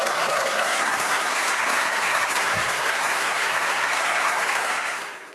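Audience applauding steadily, fading out about five seconds in.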